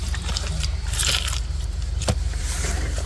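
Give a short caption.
Wet mud mortar being pressed and smoothed by hand onto stacked sun-dried mud bricks.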